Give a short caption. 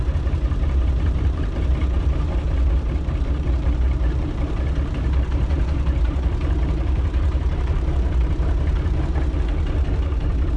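UTB Universal 445 DT tractor's three-cylinder diesel engine running steadily, heard from inside the cab, loud and deep with no change in pitch.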